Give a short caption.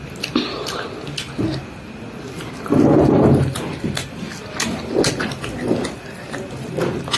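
Close-up eating sounds of a child chewing a mouthful of rice and curry: scattered wet lip smacks and mouth clicks.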